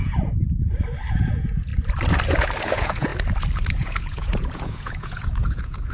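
A hooked porgy thrashing and splashing at the water's surface beside a kayak as it is reeled up and lifted out, starting about two seconds in. A steady low rumble runs underneath.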